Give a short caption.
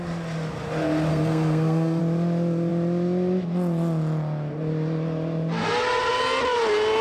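Race car engines revving hard up a hillclimb course, several cars one after another. The pitch climbs and drops sharply at each gear change.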